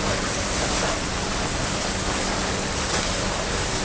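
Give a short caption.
Steady rushing of churning pool water around a swimmer doing front crawl, with a faint low hum underneath.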